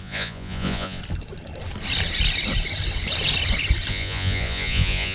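Fishing reel cranked steadily, a continuous whir starting about one and a half seconds in, as a hooked fish is reeled toward the boat.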